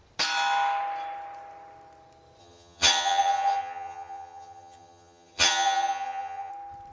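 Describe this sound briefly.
.22 LR rifle shots striking steel targets.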